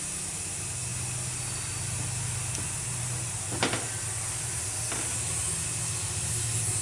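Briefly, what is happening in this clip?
Steady hiss with a low hum underneath, and a few light clicks as the metal plate and valve body of an automatic transmission are handled.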